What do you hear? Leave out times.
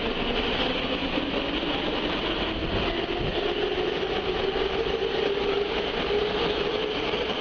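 Metro train running alongside the station platform: a loud steady rumble with a motor whine that rises slowly in pitch.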